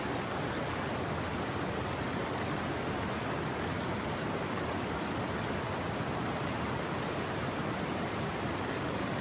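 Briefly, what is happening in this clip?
Spring-fed San Marcos River pouring over a low rock cascade: a steady, unbroken rush of falling and churning water.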